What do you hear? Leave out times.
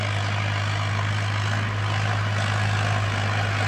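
Indo Farm diesel tractor engine running steadily under load while pulling a disc harrow, a low even drone that grows steadily louder as the tractor comes closer.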